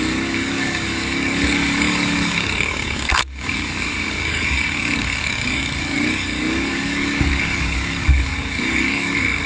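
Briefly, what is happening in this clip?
Can-Am Outlander XXC ATV engine running hard under race conditions, revving up and falling back over and over as the throttle is worked. A few sharp knocks cut through, about four in all.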